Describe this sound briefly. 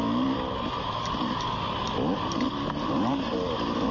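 Off-road dirt bike engine revving up and down as the throttle is opened and closed over and over on a rough trail.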